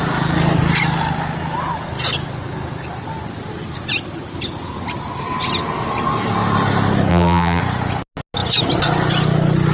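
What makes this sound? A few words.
vehicle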